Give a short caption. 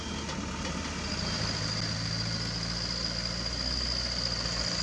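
Diesel dump truck engine running while its tipper bed is raised to dump dirt.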